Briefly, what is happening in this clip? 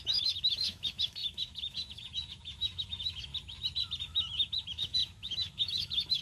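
A brood of baby chicks peeping rapidly and continuously.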